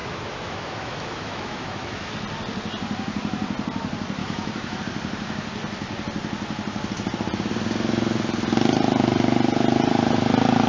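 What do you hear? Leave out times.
Street traffic of motorcycles passing close by, small engines running.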